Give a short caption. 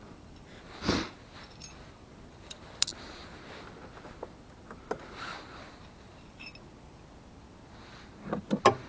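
Scattered metallic clicks and clinks of a socket wrench on a Jeep TJ's battery terminal.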